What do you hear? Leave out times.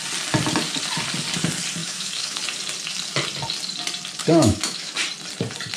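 Eggs sizzling as they fry in a non-stick pan on a small portable gas stove. A slotted metal spatula scrapes and knocks against the pan now and then.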